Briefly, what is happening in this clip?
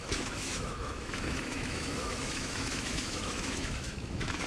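Mountain bike descending a wet, muddy downhill trail: steady wind rush and tyre noise with a low rumble, and rattles and knocks from the bike over the rough ground.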